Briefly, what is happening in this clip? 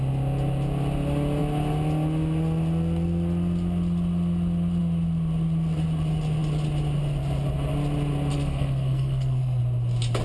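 Mk1 VW Golf race car's engine under hard driving, heard from inside the cabin.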